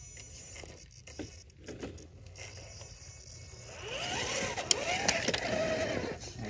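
Scale RC crawler trucks' electric motors and gear drivetrains whining as they climb, the pitch rising and falling with the throttle, getting louder about three and a half seconds in, with a few sharp clicks over the top; the first part is quieter with scattered ticks.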